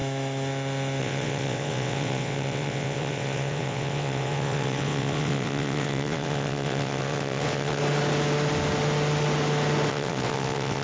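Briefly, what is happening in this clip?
RC model airplane's motor and propeller heard from on board, a steady buzzing drone.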